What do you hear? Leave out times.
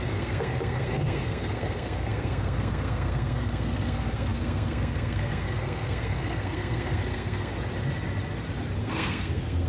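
2014 Holden Commodore's 3.0-litre V6 petrol engine idling steadily.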